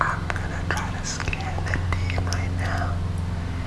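A man whispering close to the microphone, in breathy, hissing bursts, over a steady low hum.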